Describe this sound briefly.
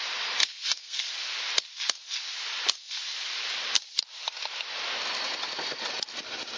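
Rapid, irregular rifle fire from several hunters shooting at hogs.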